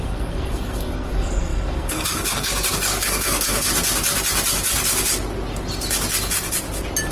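Garlic clove grated on a small flat stainless-steel hand grater: a fast, even run of rasping strokes, about five a second, from about one and a half seconds in, then a shorter run about a second later. Near the end a small wire whisk scrapes faintly through a creamy dressing in a ceramic bowl.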